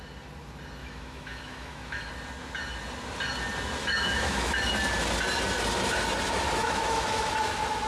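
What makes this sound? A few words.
locomotive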